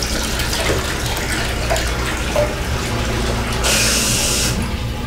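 Water running from a bath tap into a partly filled bathtub. About four seconds in, a brief louder hiss of water lasting under a second comes as the tap handle is turned.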